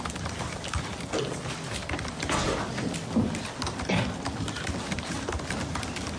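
Scattered clicks of laptop keyboard typing, with low rustling and shuffling and one louder bump about three and a half seconds in.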